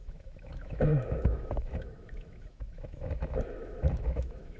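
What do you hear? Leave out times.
Water sloshing and gurgling, heard muffled from underwater, with a constant low rumble, irregular surges and a few sharp clicks.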